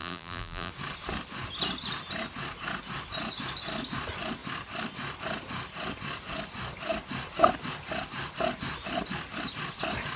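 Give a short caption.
Bow drill being worked hard.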